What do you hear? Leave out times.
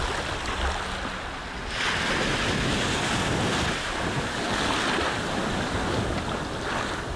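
Small waves washing up a sand beach, with wind rumbling on the microphone.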